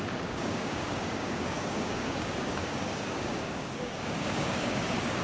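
Steady outdoor rushing noise, dipping briefly in level about four seconds in.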